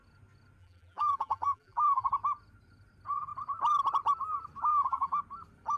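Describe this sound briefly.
Zebra doves (perkutut) cooing.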